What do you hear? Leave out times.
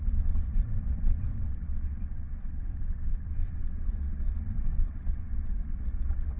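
Off-road 4x4's engine running under load as it drives up a grassy dirt track, picked up by a camera mounted on the bonnet: a steady, heavy low rumble.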